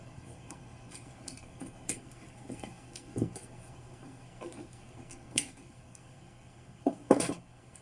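Scattered small clicks and knocks of a plastic wall switch and its wires being handled and fitted at a plastic utility box, with a louder double knock about three-quarters of the way through.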